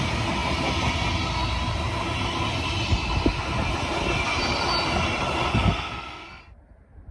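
Freight train of empty container flat wagons rolling past close by: a dense rumble and rattle of wheels on rail with a thin high wheel squeal and a few sharp knocks. It cuts off abruptly about two-thirds of the way in, leaving only faint outdoor noise.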